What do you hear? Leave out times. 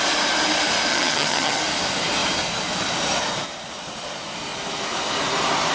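Intermodal container wagons of a Class 66-hauled freight train running past at speed, a steady noise of wheels on rail.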